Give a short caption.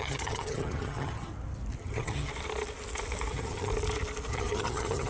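Foam bodyboard dragged along by its leash over rough paving and dry grass: a continuous scraping rattle. Wind buffets the microphone underneath.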